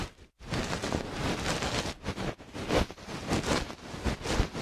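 Irregular soft brushing and rustling strokes right at the ear of a binaural dummy-head microphone: ASMR ear-cleaning sounds.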